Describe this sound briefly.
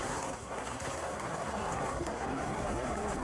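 Mountain bike riding fast down a rough dirt trail: wind rushing over the microphone and tyres rolling over dry leaves, with the bike rattling and knocking over bumps.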